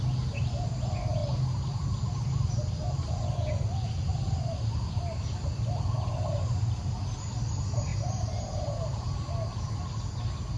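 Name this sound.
bird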